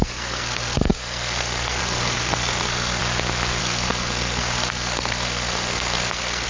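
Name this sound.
film soundtrack noise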